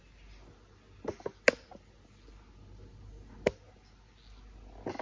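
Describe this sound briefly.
Scattered light clicks and knocks of things being handled in a kitchen.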